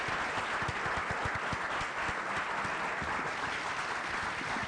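Audience applauding, a steady, dense clapping that fades out quickly at the very end.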